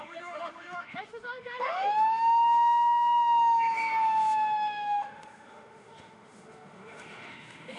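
A siren sounds one long note of about three and a half seconds. It swoops up at the start, holds steady, then sags slightly before cutting off. Players' voices come before it.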